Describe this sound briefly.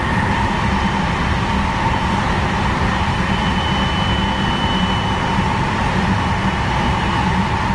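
223 series 3000 subseries electric train running along the line: a steady rumble of wheels on rail under the faint whine of its Hitachi third-generation IGBT inverter and traction motors, the whine drifting slowly in pitch.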